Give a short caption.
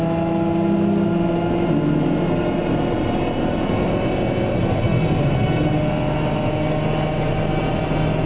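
Supercharged 1.6-litre Toyota 4A-GZE twin-cam four-cylinder of a Corolla race car running hard under load, heard from inside the cabin.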